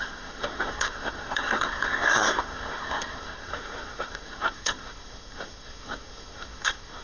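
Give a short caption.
A person eating rice with chopsticks from a small bowl: faint chewing and mouth sounds with many scattered short, sharp clicks.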